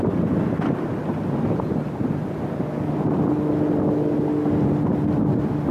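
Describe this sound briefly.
Wind gusting and buffeting an outdoor camera microphone in irregular bursts.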